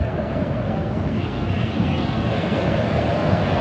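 Steady noise of a large football stadium crowd.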